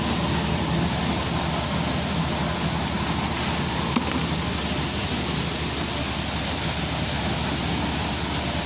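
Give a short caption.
Vishwakala thresher running steadily while threshing grain, a loud continuous mechanical drone with a low hum under a strong hiss, as the threshed grain streams out of its outlet chute.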